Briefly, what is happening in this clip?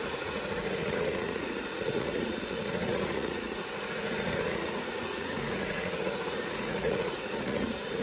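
Electric hand mixer running steadily, its two wire beaters whipping cream in a stainless steel bowl.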